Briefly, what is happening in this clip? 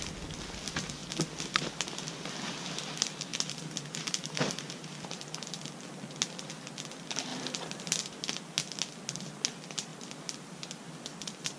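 Wood campfire crackling, with frequent small pops and a few louder snaps.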